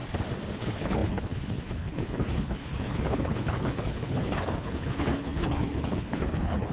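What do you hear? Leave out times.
Fast tour boat under way, wind buffeting hard on the microphone and water rushing and slapping at the hull as it powers through churning whitewater.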